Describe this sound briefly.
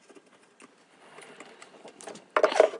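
Light knocks and clicks of hands working on a veneered wooden tabletop: a cloth rubbed over the surface and a small metal hand plane handled on the wood.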